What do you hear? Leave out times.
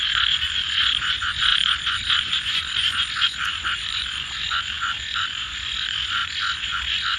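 A dense chorus of frogs trilling and croaking in rapid, steady pulses. It is joined by a thin, steady high tone and a few short, lower calls.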